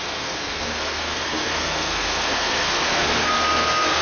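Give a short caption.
Waterfall rushing, a steady roar of falling water that slowly grows louder.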